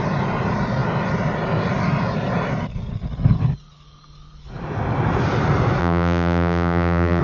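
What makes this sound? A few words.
rain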